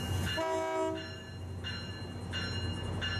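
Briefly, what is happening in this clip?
A train passing a grade crossing, with the crossing bell ringing in even, repeated strokes.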